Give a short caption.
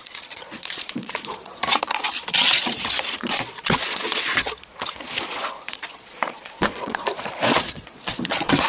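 Cardboard box and packaging being handled and opened: irregular crinkling, rustling and tearing, with many sharp clicks and knocks.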